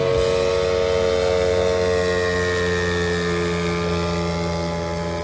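Engine and propeller of a giant-scale radio-controlled biplane in flight, a steady drone whose pitch drops slightly as it passes.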